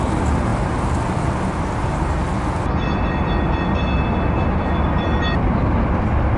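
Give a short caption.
A streetcar running on rails, with a steady rumble of wheels on track.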